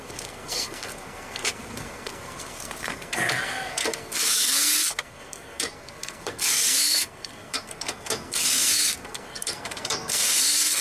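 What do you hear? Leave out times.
Impact wrench spinning off the front wheel's lug nuts.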